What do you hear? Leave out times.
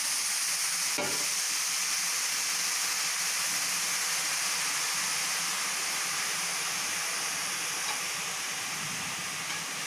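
Grated carrots sizzling in a hot kadhai: a steady high hiss that slowly dies away.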